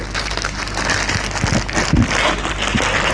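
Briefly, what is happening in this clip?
Plastic zip-lock bags and board-game pieces being handled.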